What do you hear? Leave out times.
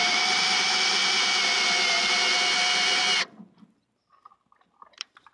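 Greenworks cordless drill with a 19 mm socket driving the height-adjustment shaft of a Harbor Freight portable sawmill, moving the saw head up or down. It makes four runs with a steady whine.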